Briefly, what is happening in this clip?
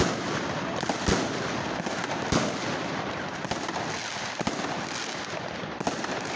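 Fireworks going off: a continuous crackle of many small bangs.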